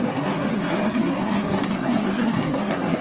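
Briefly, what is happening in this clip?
Electric potato peeling machine running steadily: a constant motor hum with potatoes rattling against the spinning abrasive drum as water sprays in to rinse off the peel.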